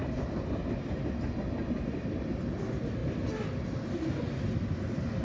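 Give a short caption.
Freight train of tank cars and covered hopper cars rolling past at steady speed: a continuous rumble of steel wheels on rail with occasional clicks.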